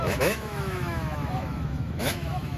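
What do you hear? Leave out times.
Several dirt bike engines running at idle, with repeated throttle blips that rise sharply and fall back.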